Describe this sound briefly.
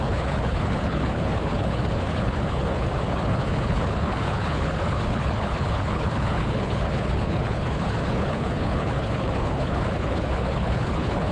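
Altus motorglider in flight: a loud, steady rush of air with a low drone beneath it.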